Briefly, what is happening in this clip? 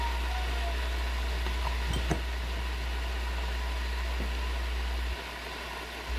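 A steady low hum, with a handful of light, scattered clicks and knocks as metal tongs handle squid on an electric grill pan and plate.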